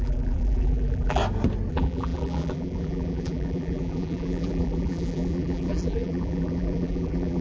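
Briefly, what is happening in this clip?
Vehicle engine idling with a steady low hum, heard from inside the van's cab.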